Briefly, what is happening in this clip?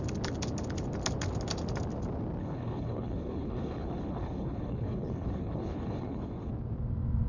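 Light single-engine propeller aircraft taking off and climbing, heard from a camera on its tail: a steady rush of wind and engine noise.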